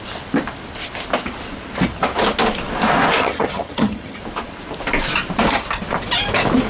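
Scattered knocks, clicks and rustling of someone walking and handling things, with sharper clicks from a door latch as a storm door is opened near the end.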